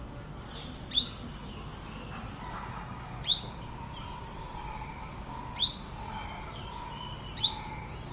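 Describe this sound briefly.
Olive-backed sunbird calling.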